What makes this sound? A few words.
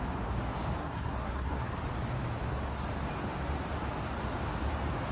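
traffic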